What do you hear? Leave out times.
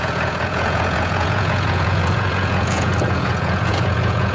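Ford F350's 7.3 L Powerstroke turbo-diesel V8 running steadily at low speed as the truck crawls a rocky trail.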